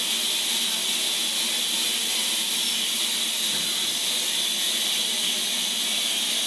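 Steam hissing steadily from a standing BR Standard Class 4 4-6-0 steam locomotive, No. 75078, a continuous even hiss with no breaks.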